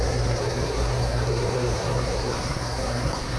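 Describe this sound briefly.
A steady low machine hum.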